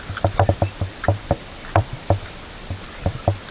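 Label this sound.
footsteps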